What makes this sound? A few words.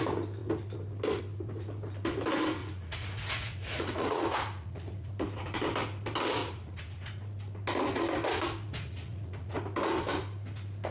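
metal parts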